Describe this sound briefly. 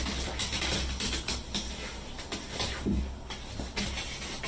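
A cat's claws scratching and pattering against a wall and door in two quick bouts.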